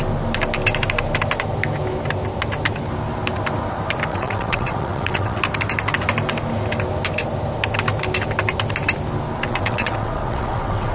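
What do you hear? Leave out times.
Typing on a laptop keyboard.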